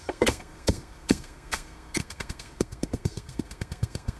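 Hand tamper pounding paver base, its steel plate striking the gravelly base again and again to compact it. Short sharp thuds a few a second, coming faster and more evenly after about two seconds.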